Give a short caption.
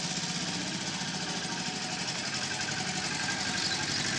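Street traffic.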